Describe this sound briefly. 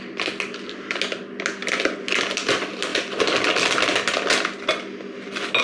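Crinkly plastic snack packaging rustling and crackling as it is opened and handled, a dense, irregular run of crackles.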